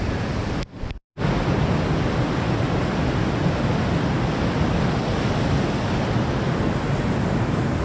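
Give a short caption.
Whitewater rapids rushing loudly and steadily.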